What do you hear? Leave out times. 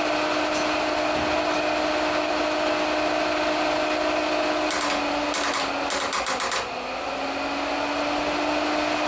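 The truck's electric radiator fans, wired to run whenever the ignition is on, hum steadily. Repeated short bursts of rapid clicking come as the key is turned, and no engine cranking is heard. The fans' pitch sags after each attempt and slowly recovers, as the starting current grounds out through the throttle cable because the engine block has no ground strap to the chassis.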